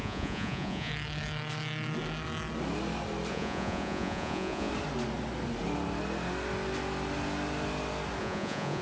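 Car engine revving hard at high rpm during a burnout, the pitch dropping and climbing again a few times.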